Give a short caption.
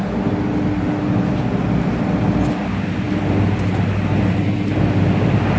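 Rooftop air-conditioner condensing units running: a steady electrical hum with a low rumble beneath.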